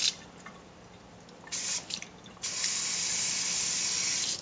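Water running from the pull-down sprayer head of a Moen kitchen faucet into a sink and over hands, rising into loud hissing surges: a short one at the start, two brief ones near the middle, and a long one of about two seconds after that. The head is being worked to switch it to spray, and the spray setting is not engaging.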